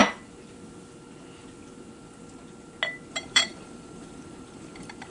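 A glass beer bottle and a drinking glass knocking together: one sharp clink just after the start, then three quick light clinks about three seconds in as the bottle neck meets the glass rim and the beer starts to pour.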